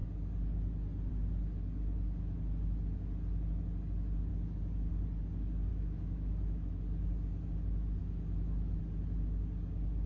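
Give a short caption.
An engine aboard the boat running steadily, a constant low drone with no change in speed.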